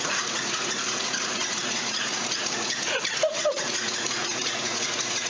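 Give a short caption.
A motorized treadmill running with a steady whir while a dog trots on its belt.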